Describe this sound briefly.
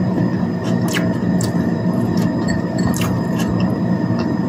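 A person eating with her fingers from a plate: scattered small clicks and taps, with two sharper clicks late on, over a steady low hum in the room.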